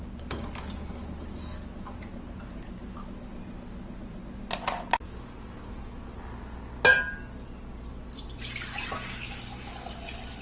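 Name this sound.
pouring liquid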